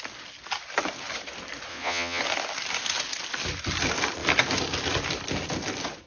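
Christmas greenery garland with berry sprigs rustling and crinkling as it is handled and wrapped around a lamppost, busier from about one and a half seconds in, with a short pause near the end.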